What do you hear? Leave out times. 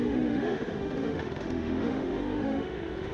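KTM 300 two-stroke dirt bike engine heard from on board, its pitch rising and falling constantly as the throttle is worked over rough, tight singletrack.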